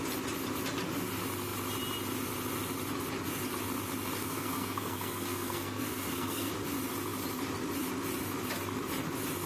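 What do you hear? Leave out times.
Diesel engine of a Manitou TLB 844 backhoe loader running at a steady pitch while its backhoe arm works the bucket.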